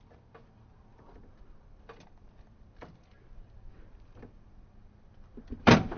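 Plastic clicks and knocks from a BMW X5 M's rear bumper cover as it is pulled and worked loose by hand, with one loud sharp crack about five and a half seconds in.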